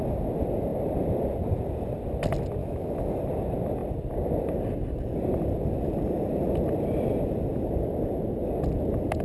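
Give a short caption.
Wind rushing over the camera microphone during a tandem paraglider flight: a steady, loud, low rumbling buffet from the airflow.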